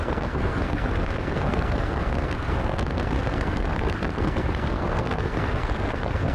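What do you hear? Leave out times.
Loud, steady wind rush buffeting the microphone of a camera mounted on a Suzuki Bandit motorcycle riding at about 110 to 150 km/h, with the bike's running and road noise underneath.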